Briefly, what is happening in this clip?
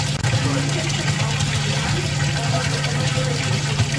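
Salt-saturated brine pouring from a wooden spout into a stone basin: a steady splashing rush of falling water.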